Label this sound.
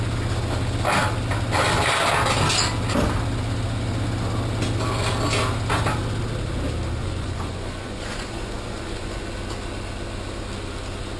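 washing machine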